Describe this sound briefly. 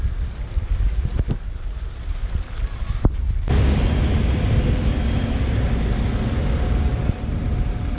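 Outdoor city street noise with a heavy low rumble of wind buffeting the camera microphone, and traffic underneath.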